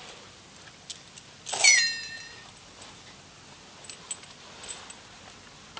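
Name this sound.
chime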